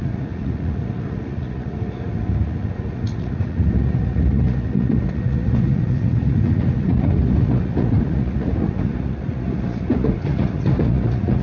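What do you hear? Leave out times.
Hikari Shinkansen train running, heard from inside a passenger car: a steady low rumble.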